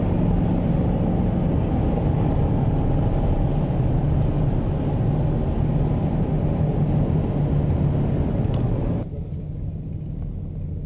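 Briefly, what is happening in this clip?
Car engine and road noise inside the cabin, a steady hum while driving.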